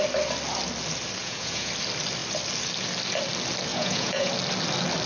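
Sliced onions, hot pepper, pimento peppers and garlic sizzling in hot oil in a pot while a metal spoon stirs them, with a few short scrapes of the spoon against the pot. This is the chonkay: the aromatics being fried in oil before the pumpkin goes in.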